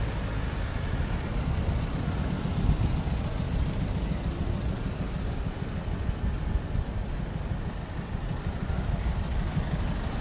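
Steady wind rumble on the microphone of a moving bicycle, mixed with the engines and tyres of car traffic running alongside on the road.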